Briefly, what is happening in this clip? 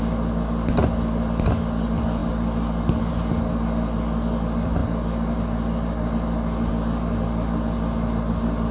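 Steady low hum of room background noise.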